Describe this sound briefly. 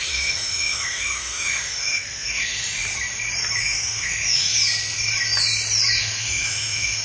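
Jungle ambience of insects and frogs calling together.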